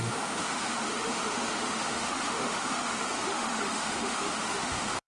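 Steady rush of a small waterfall and the stream cascading over rocks below it, cutting off suddenly near the end.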